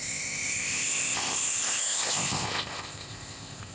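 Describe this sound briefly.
Traxxas Mini Revo RC truck's Mamba Max 5700kv brushless motor and geartrain whining at high speed on a 3S LiPo.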